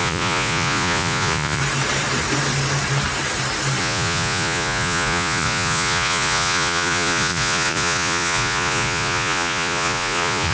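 Model train running on its track: a low electric-motor hum and rolling whirr over a steady hiss. The hum is louder while the train is close by, fades in the middle as it goes round the far side, and comes back near the end.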